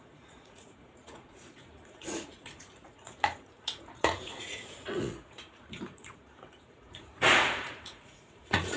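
Close-miked wet eating sounds: chewing and slurping of pork momos and achar dipping sauce, in short scattered bursts, with one longer, louder slurp about seven and a half seconds in.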